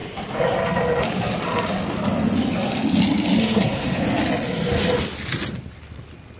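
Rustling and scuffing of a handheld camera being carried quickly through leafy bushes over mulch, stopping abruptly about five and a half seconds in.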